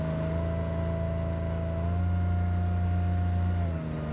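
Work boat's engine and hydraulic system running steadily: a low hum under a held whine. The whine rises slightly about two seconds in, and the low hum drops away near the end.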